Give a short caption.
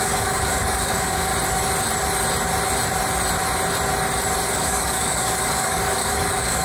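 Valve seat cutting machine running steadily at 115 RPM while a SABER TOOTH multi-angle carbide cutter blade cuts a hard-alloy intake valve seat in an aluminum cylinder head. The cut runs smoothly with no chatter, the sign of the tougher carbide handling the hard seat alloy.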